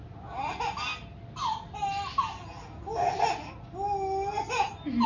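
A baby laughing in a string of short, high-pitched squeals, with lower laughter mixed in during the second half.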